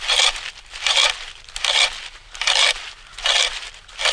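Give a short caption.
T-handled hand auger boring into a log.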